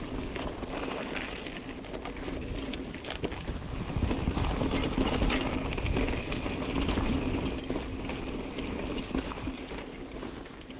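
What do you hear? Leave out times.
Mountain bike riding a dirt singletrack.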